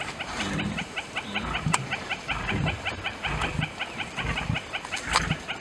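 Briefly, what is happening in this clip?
Lions feeding at a carcass: chewing and tearing at meat with low growls and a few sharp cracks.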